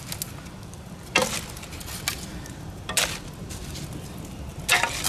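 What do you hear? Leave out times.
A small kindling fire of dryer lint and palm fronds crackling.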